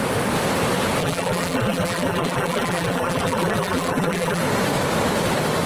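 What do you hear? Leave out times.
Mountain stream rushing over rocks, a steady rush of water.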